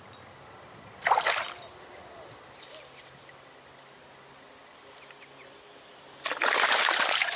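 Hooked Australian bass splashing at the surface while being fought: a short splash about a second in, then a longer, louder thrashing splash near the end that throws up spray.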